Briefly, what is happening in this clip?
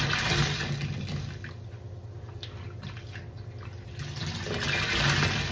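Sponges being squeezed and pressed in a basin of sudsy rinse water, the water squelching and gushing out of the foam.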